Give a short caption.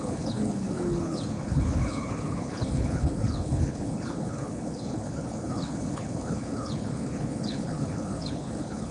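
Steady low rush of a flowing river.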